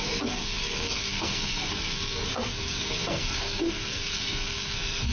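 Spice masala sizzling in a pan on a gas stove as chopped onion is tipped in and scraped off a steel plate with a spoon, with a few short clicks through the steady sizzle.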